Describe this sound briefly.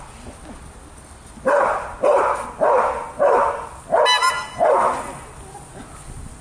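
A dog barking in short groups: three barks, a pause, a run of six.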